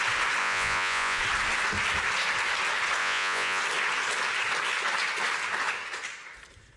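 Audience applauding, a steady round of clapping that fades away over the last second or so.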